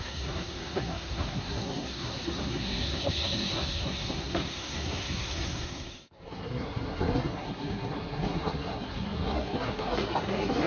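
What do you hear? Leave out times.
Steam-hauled train heard from a carriage window as it pulls out of a station and gathers speed: steam hissing from the locomotive over the rapid clickety-clack of wheels on the rails.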